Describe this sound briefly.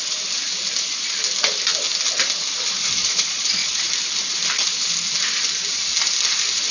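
Meat sizzling on a barbecue grill: a steady hiss with scattered crackles and pops of fat dripping onto the heat.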